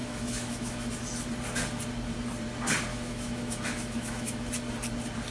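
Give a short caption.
Steady low hum with a few faint, short rustles as pinches of ground black pepper are sprinkled by hand onto raw pork chops.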